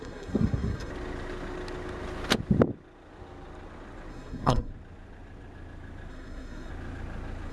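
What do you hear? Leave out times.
Car engine idling steadily, broken by about seven sharp knocks and thuds, some with a short drop in the engine sound after them.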